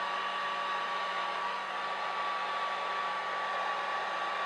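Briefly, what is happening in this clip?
Small, low-powered handheld hair dryer running steadily, blowing air across the paper: an even rush of air with a thin constant whine.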